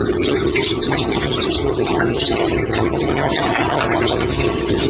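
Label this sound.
sous vide circulator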